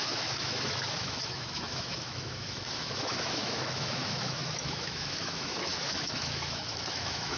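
Sea water washing and splashing against coastal rocks, a steady rushing, with a few short knocks of footsteps on the rocks.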